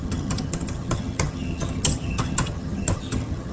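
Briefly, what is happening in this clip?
Typing on a computer keyboard: an irregular run of key clicks, over a faint steady low hum.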